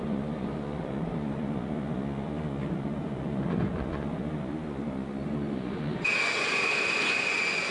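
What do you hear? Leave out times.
Street ambience with a steady low engine hum from traffic.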